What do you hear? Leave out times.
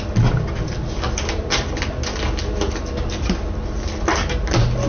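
Trading cards and their packaging handled on a desk: a run of small clicks and taps.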